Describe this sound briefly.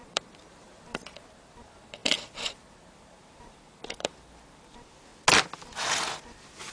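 Handling noise: scattered light clicks and knocks of hard parts.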